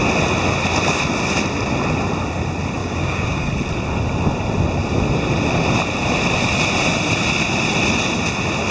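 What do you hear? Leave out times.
Sea surf washing and breaking over seaweed-covered intertidal rock.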